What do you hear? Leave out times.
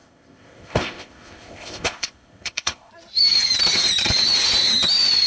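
Whistling ground-spinner firework: a few sharp pops and crackles.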